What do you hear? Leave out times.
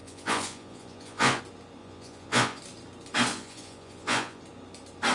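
A person blowing hard at trick birthday candles that keep relighting.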